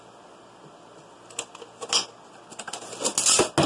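Handling noise from a plastic water bottle and rubber bands: a quiet start, then a few sharp clicks, and a denser run of clicks and rustles near the end.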